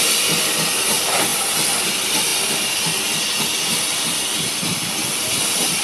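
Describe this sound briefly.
Train of passenger coaches rolling past on the rails with a steady hiss that swells as it goes by.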